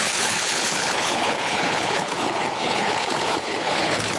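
0 gauge tinplate model trains running past close by: metal wheels rattling along tinplate track, with a quick run of sharp clicks from about a second in as they cross the rail joints.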